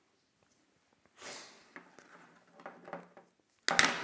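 Small handling noises from taking apart a plastic sewing-machine foot controller: a short breathy noise about one and a half seconds in, a few light clicks and rustles, then a sharp clack near the end as a pair of pliers is picked up from the table.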